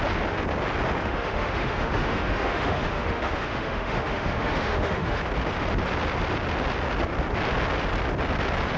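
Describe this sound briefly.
Steady, loud wind noise buffeting an action camera's microphone on a motorcycle ridden at highway speed. The rush of air covers everything evenly, with no engine note or revving standing out.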